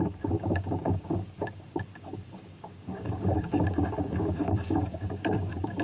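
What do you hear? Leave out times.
Water lapping and slapping against a kayak hull, with many small irregular knocks.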